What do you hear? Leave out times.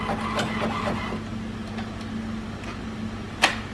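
HP Envy Pro 6455 inkjet all-in-one printer running a colour copy job, its document feeder pulling the original through while the copy prints, with a steady motor hum under a busy mechanical clatter.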